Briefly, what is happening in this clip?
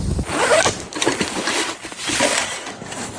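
A knife working a short wooden stick on a log.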